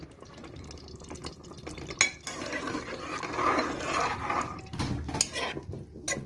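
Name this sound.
pressure cooker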